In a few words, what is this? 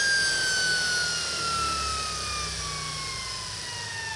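electric motor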